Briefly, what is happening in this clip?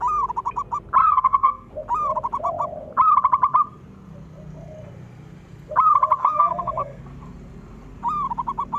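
Zebra dove (perkutut) cooing over and over.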